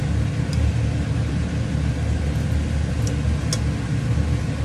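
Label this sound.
rumble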